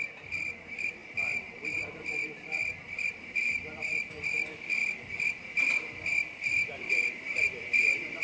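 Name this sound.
cricket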